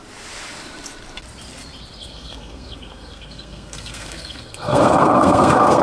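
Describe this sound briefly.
Hand-turned stone quern grinding popped corn and roasted grains into flour: a steady stone-on-stone grinding sound.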